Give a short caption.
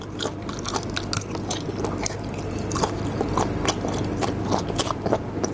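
A man chewing a mouthful of pig's head meat close to a clip-on microphone, with many short wet clicks of mouth and teeth.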